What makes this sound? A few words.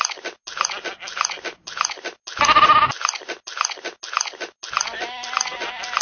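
goat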